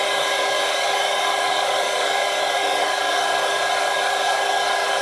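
Metal lathe running steadily as its cutting tool turns down a chrome-plated bar: an even machine noise with several steady whining tones and no change through the cut.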